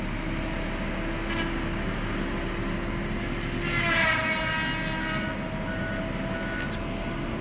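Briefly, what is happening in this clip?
Diesel engine of a grapple log skidder running steadily under load.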